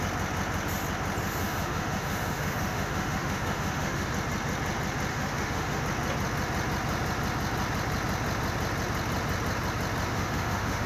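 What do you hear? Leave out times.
Mercedes-Benz 3535 AK tipper truck's diesel engine idling steadily, a constant low hum.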